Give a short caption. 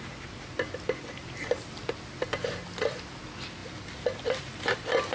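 Pembroke Welsh Corgi licking its emptied stainless steel food bowl and the feeding tray under it, the bowl clinking and knocking against the tray as its tongue and nose push it about. The clinks come in irregular clusters.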